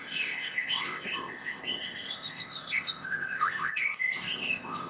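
White-rumped shama (murai batu) singing: a run of clear whistled notes that glide up and down, breaking off briefly about three and a half seconds in and then going on.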